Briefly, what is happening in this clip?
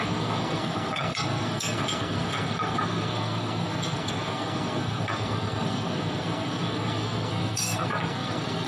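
A steady mechanical hum.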